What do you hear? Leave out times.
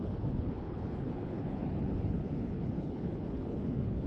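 Steady rushing wind buffeting the microphone mixed with the wash of ocean surf breaking on the beach.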